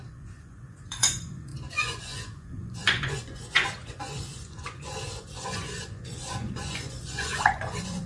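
A steel spoon stirring thin batter in a stainless steel pot, clinking and scraping against the metal sides, with a sharper clink about half a second in.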